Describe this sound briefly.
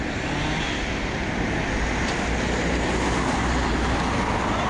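Steady motor-vehicle noise.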